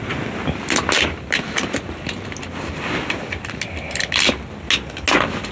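Plastic toy packaging being handled and opened: irregular crinkles and sharp clicks, about eight of them.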